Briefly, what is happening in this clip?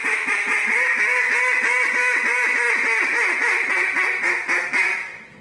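Acrylic RNT Daisy Cutter Diablo duck call blown in long runs of rapid quacking and chatter, four strings broken by short pauses for breath, the first ones dropping in pitch toward their ends.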